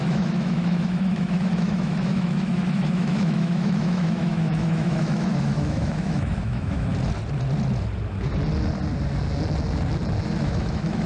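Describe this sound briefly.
Rally car engine running at fairly steady revs, a continuous drone that holds its pitch with only small wavers.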